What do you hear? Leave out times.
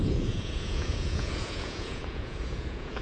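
Ice skate blades gliding and scraping on a rink.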